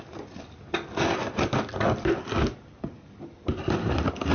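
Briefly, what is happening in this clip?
Scissors cutting along the packing tape on a cardboard box: irregular runs of snips, scraping and tearing of tape and cardboard, with short pauses.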